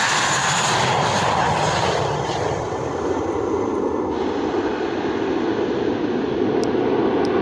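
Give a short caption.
Airbus A320-232's IAE V2500 turbofan engines at takeoff power as the jet passes and climbs away.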